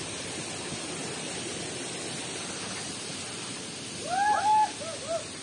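Waterfall rushing steadily, with a person's brief call about four seconds in.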